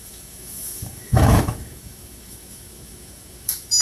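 Gas log burner lighting off its pilot: one short, low whoosh of igniting gas about a second in. Two short high beeps near the end.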